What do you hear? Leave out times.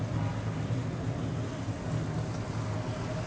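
Tour boat's motor running steadily: a low hum under an even rushing noise.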